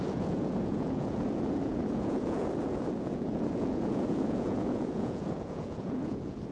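Wind rushing over the microphone of a camera carried while skiing downhill: a steady, loud, low rush with no clear tones.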